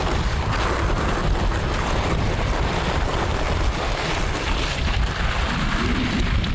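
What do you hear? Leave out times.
Steady loud rush of wind on the microphone and vehicle road noise from a moving tow, with the scrape of a rider in leathers and jeans sliding along asphalt on a rope.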